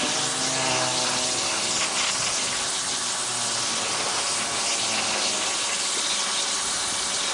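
A steady rushing hiss of spray, with no change in level, that cuts off abruptly at the end.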